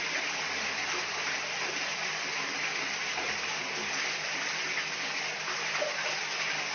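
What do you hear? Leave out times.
Water running and splashing steadily into a fish pond, with a faint low hum underneath.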